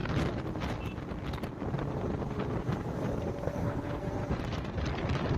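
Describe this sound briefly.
Motorcycle engine running under way.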